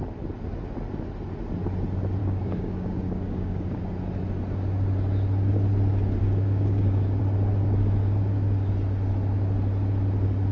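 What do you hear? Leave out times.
Inside the cab of a 2007 Dodge Durango on the move: a steady low engine and road drone.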